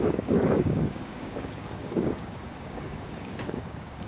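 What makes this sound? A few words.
wind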